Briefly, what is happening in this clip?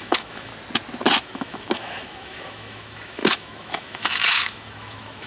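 Plastic clip-lock food container holding dry cat food being opened: a string of sharp clicks and snaps as its latches are unfastened.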